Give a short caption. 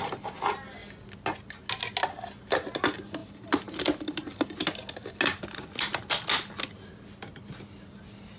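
Plastic clicks and clacks, irregular and sharp, as the clear lid of a food processor is fitted onto its filled bowl and handled.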